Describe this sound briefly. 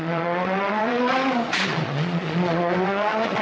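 Citroën DS3 WRC rally car's turbocharged 1.6-litre four-cylinder engine cutting in suddenly and revving higher as the car accelerates hard toward the microphone.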